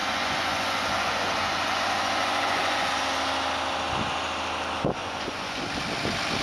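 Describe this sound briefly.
Boat travel lift's engine running steadily.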